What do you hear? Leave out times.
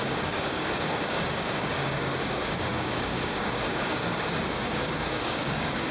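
Steady rush of water from a sheet-wave surf simulator, a thin sheet of pumped water jetting continuously up a padded slope.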